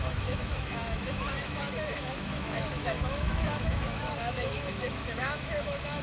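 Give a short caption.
Voices praying aloud, distant and too faint to make out words, over a steady low rumble.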